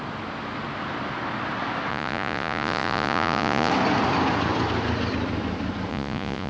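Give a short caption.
A passing vehicle.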